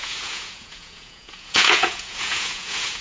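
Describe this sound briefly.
Dry bamboo stalks and leaf litter rustling, crackling and snapping.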